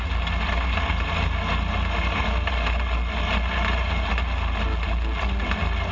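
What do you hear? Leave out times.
Off-road go-kart's engine running steadily as it drives through snow, with a heavy low rumble throughout.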